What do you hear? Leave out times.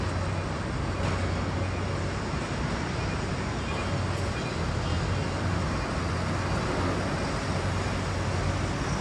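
Steady city street noise, mostly road traffic running past, with a low hum underneath. A few sharp clicks and knocks stand out.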